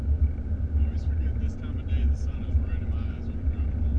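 Steady low rumble of a car's engine and road noise, heard from inside the cabin while driving.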